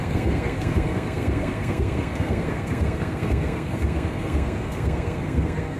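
Automatic flexo printing machine for corrugated cartons running, with its feeder taking in cardboard sheets: a loud, steady mechanical running noise with a low, pulsing rumble.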